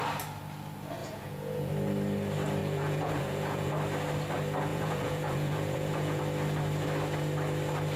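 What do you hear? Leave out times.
Candy washing machine's drum motor kicks in and hums steadily while the drum turns during a jeans cycle, with many light clicks and knocks from the tumbling load.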